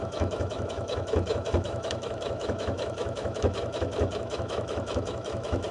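Bernette sewing machine stitching free-motion around an appliqué outline on a quilt, a rapid, even run of needle strokes that stops abruptly at the end.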